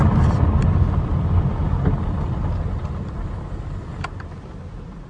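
Car rolling along a gravel road, heard from inside the cabin: a low tyre-and-road rumble that fades steadily as the car slows down, with a couple of sharp ticks, one near the start and one about four seconds in.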